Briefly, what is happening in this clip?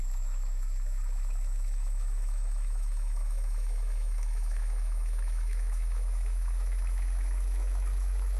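Tap water running into a bathroom sink, layered with a loud, deep drone that grows stronger and a thin high tone that slowly rises in pitch.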